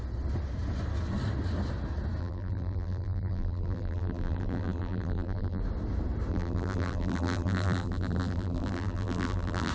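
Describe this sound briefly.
Freight cars of a CN manifest train rolling past close by: a steady loud rumble of steel wheels on rail with clickety-clack over the rail joints.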